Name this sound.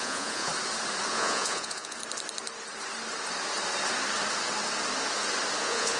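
outdoor ambience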